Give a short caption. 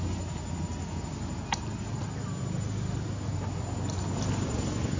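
Steady high-pitched insect drone over a low rumble, with a few sharp clicks scattered through.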